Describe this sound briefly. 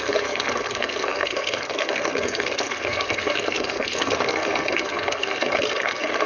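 Tap water running in a steady stream into a metal cooking pot holding raw lamb pieces, filling the pot.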